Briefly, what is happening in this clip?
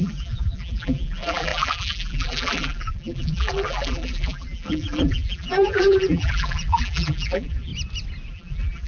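Wind rumbling on the microphone and water lapping at a small wooden boat, with scattered splashes, rustles and knocks as a fishing handline is worked over the side.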